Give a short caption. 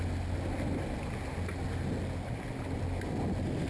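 Yamaha 70 hp outboard motor running steadily at trolling speed, about 1,200 RPM, under the wash of water against a small boat's hull and wind on the microphone.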